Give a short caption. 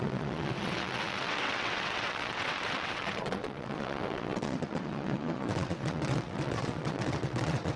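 Daytime fireworks display: shells bursting in red, white and green smoke.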